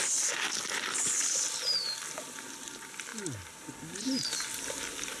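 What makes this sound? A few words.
fish splashing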